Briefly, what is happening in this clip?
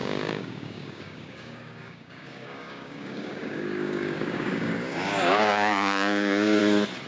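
Sidecar motocross outfits racing past one after another, their engines revving up and falling away as they accelerate and corner on the dirt track.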